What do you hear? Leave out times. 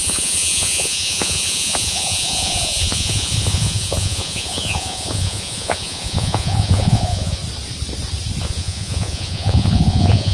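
A steady, high-pitched insect chorus that slowly fades. A bird calls over it again and again in short arched notes, and there are footsteps on a paved path.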